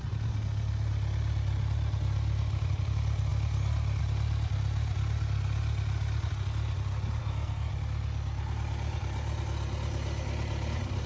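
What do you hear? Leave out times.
2014 Kawasaki Ninja 1000 (ZX1000M) inline-four engine idling steadily.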